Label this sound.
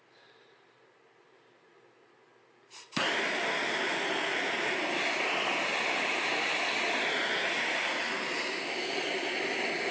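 gas torch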